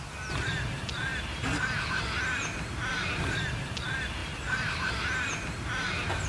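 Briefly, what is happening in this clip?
Crows cawing.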